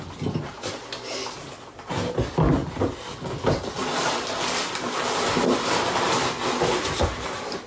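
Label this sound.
cartons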